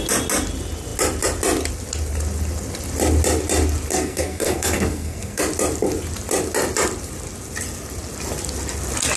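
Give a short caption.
Eggs sizzling in a non-stick kadai while a metal spatula breaks them up against the pan.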